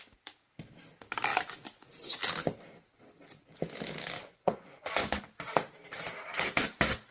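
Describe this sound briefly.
Protective film being peeled off a plastic laptop screen-protector sheet, the plastic crinkling and rustling in irregular bursts.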